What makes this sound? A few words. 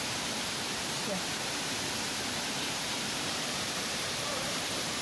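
waterfall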